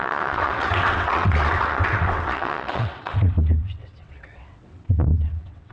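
An audience applauding for about three seconds, then stopping, followed by a couple of dull thumps on the microphone.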